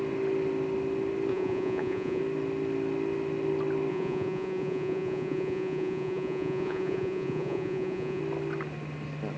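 Boat engine idling with a steady hum; part of the hum drops away about eight and a half seconds in, leaving a lower drone.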